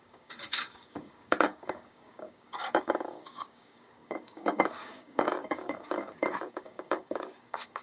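A glass baking dish set down on a countertop, then spiralized sweet potato noodles tipped and scraped off a plastic cutting board into it: a run of irregular clinks, taps and short scrapes against the glass.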